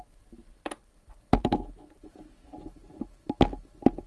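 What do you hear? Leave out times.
Handling noise from a camera being repositioned by hand: a series of irregular clicks and knocks.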